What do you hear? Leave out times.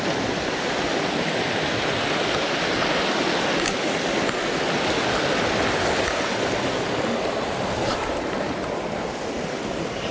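Small mountain stream rushing over a rocky cascade: a loud, steady rush of water.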